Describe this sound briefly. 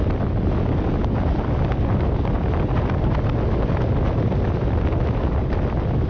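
Steady rumble of wind and road noise from a vehicle on the move, with wind buffeting the microphone.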